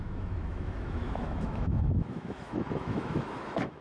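Low wind rumble on the microphone with handling noise as the camera moves out of the vehicle, ending in a loud thump about one and a half seconds in. A few light knocks follow, then a sharp click near the end.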